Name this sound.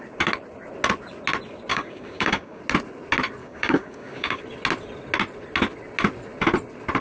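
mallet and chisel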